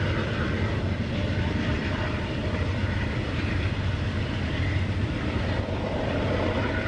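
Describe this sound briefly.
Amtrak Superliner passenger train rolling away, its wheels clattering on the rails over a steady low rumble.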